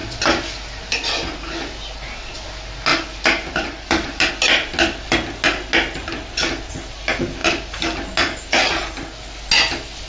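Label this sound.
spoon stirring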